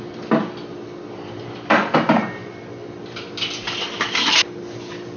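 A plastic shaker bottle is taken down from a kitchen cupboard and handled. There is a light knock, then a clatter of a few knocks about one and a half seconds in, and a quick run of scratchy rattles about a second before the end.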